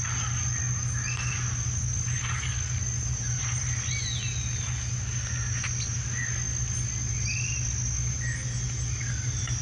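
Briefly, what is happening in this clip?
Rural outdoor ambience: a steady high-pitched insect drone with scattered short bird chirps and calls, over a low steady hum.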